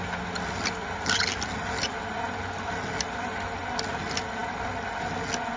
Sound effects > Other mechanisms, engines, machines
All sounds associated with a 35mm plastic microfilm scanner being loaded with microfilm, cranked, fast-forwarded and rewound. Actual research of vintage newspapers at a local library being performed for the recording.